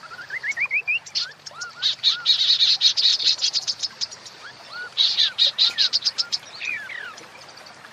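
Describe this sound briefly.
Female white-rumped shama (murai batu) calling.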